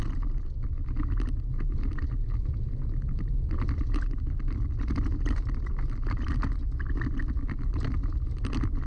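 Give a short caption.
Chevrolet Colorado ZR2 pickup driving on a gravel dirt road, heard from inside the cab: a steady low rumble with constant small crackles and rattles from the tyres on loose gravel.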